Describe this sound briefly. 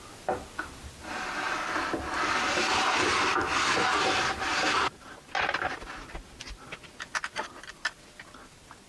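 Incra Miter Express table saw sled sliding on the cast-iron saw top with its aluminum miter bars running in the miter slots.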